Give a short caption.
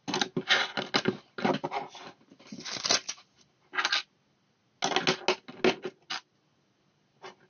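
Plastic LEGO bricks being pressed and clicked together and set down on a hard tabletop.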